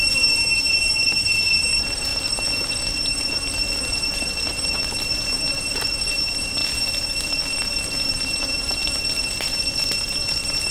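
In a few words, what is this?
insects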